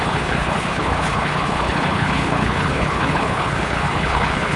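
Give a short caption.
Steady mechanical drone with a low hum, like an engine idling.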